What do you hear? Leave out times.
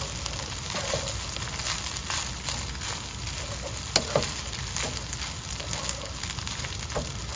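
Turmeric rice sizzling as it is stir-fried in a nonstick pan, with a wooden spatula scraping and knocking against the pan at irregular moments.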